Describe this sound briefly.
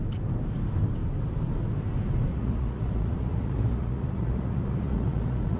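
Steady low rumble of tyre and wind noise inside the cabin of an Opel Corsa-e electric car at Autobahn speed, growing a little louder as the car speeds up.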